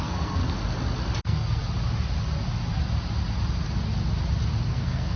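Three short, high chirps from a small bird, about two and a half seconds apart, over a low steady outdoor rumble. The sound drops out for an instant about one and a half seconds in.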